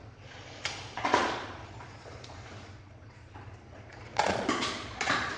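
A dog chewing and crunching pieces of boiled chicken, with a few sharp, wet crunches about half a second in and a cluster of them near the middle to the end.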